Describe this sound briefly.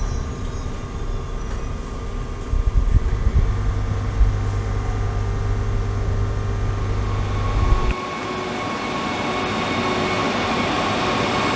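Ride inside a Scania battery-electric bus under way: low road rumble with thin steady tones above it and no engine note.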